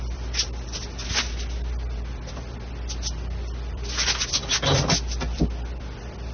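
Paper rustling and scraping on a wooden workbench as a paper pattern and a sword blade are handled, with a cluster of knocks and a sharp click about four to five and a half seconds in as the sword is laid on the paper. A low steady hum underneath.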